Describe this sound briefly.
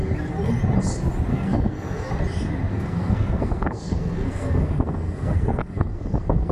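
1987 Huss Break Dance 1 fairground ride heard from one of its spinning cars: a loud, steady low rumble of the turning platform and cars, with scattered clicks and knocks.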